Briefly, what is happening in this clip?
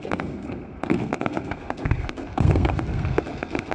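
Fireworks display: aerial shells and rising comets going off in quick succession, a dense, uneven run of bangs.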